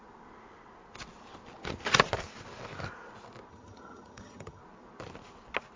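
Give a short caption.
Light clicks and ticks of a plastic cassette case and its booklet being handled.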